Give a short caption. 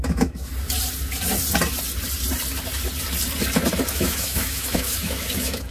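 Squid pieces being rinsed by hand in a stainless steel bowl at a kitchen sink: water sloshing and splashing.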